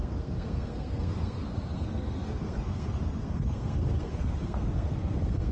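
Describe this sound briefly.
Strong wind buffeting the microphone in gusts: a fluctuating low rumble.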